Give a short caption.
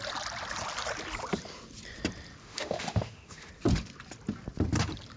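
Scattered knocks and thumps against a kayak's hull over a faint trickle of water.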